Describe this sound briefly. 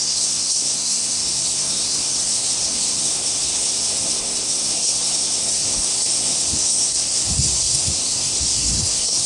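Dense, steady high-pitched chorus of summer cicadas.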